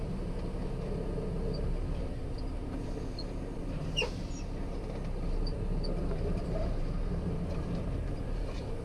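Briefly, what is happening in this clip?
Steady low rumble of a container truck's diesel engine and drivetrain heard from inside the cab as the truck rolls slowly, with a couple of faint clicks or rattles.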